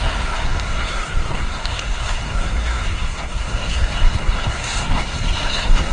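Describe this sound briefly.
Shallow seawater sloshing and small waves breaking, with wind rumbling steadily on the microphone.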